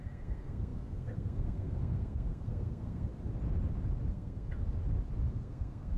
Whitehill, Nova Scotia, Canada
A summer thunder storm passes through rural Pictou County Nova Scotia.
Subd. B, NS, Canada